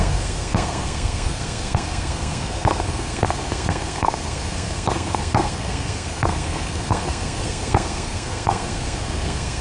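A basketball being dribbled on an outdoor hard court: about a dozen sharp bounces at uneven intervals.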